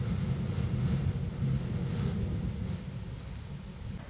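A low rumble that starts suddenly and is loudest in the first two seconds, then eases a little.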